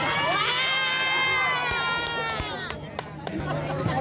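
Crowd of volleyball spectators cheering and shrieking in many high voices after a spike, the cheer dying away about three seconds in. A few sharp knocks come near the end.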